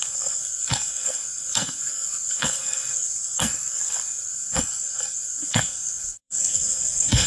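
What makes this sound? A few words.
insects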